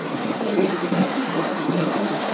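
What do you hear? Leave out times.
Water of a small river's shallow rapids rushing and splashing around an inflatable boat as it drifts through.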